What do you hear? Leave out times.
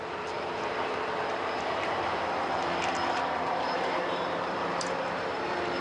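A steady engine drone with a low hum in it, slowly growing louder.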